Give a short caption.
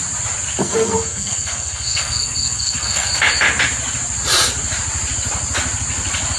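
Night insects: a steady high-pitched insect trill.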